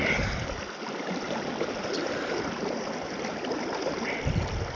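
Fast river current rushing steadily around legs standing in the water, with a low bump about half a second in and another near the end.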